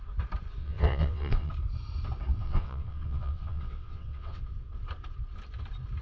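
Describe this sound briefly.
Footsteps and irregular knocks on the wooden planks of a pedestrian footbridge, over a steady low rumble of wind on the microphone.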